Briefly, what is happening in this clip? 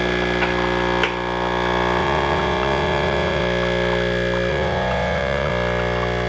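Home espresso machine's pump running with a steady buzzing hum while it pulls a shot of espresso into a mug.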